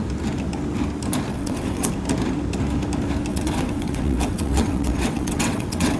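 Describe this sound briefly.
Plastic LEGO Technic gears running and rattling inside a sequential 3+R gearbox turned by hand, with many irregular sharp clicks from the gear teeth and the rotary shift catch.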